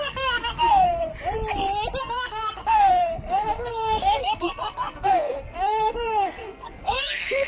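Baby laughing in repeated high-pitched bursts of giggles, with a short breathy noise about six and a half seconds in.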